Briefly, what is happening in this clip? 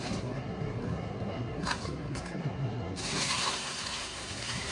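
Hands working mozzarella cheese into a plastic bowl on a kitchen counter: light clicks and scrapes over a steady low hum.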